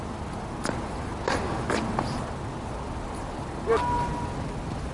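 Tennis ball struck by rackets: two sharp pops about a second in, half a second apart, the second louder, followed by a few light ball bounces. A short high squeak comes near four seconds in.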